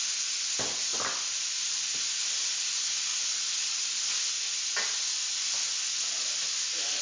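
Chicken thighs, bacon and diced onion sizzling in a stainless steel sauté pan with a steady hiss, stirred with a wooden spoon. The spoon knocks against the pan a couple of times about half a second in and once more around four and a half seconds in.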